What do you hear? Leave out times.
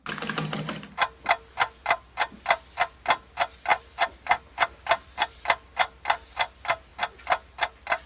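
Shop work in three parts: a few knocks as a glue-up clamp is set.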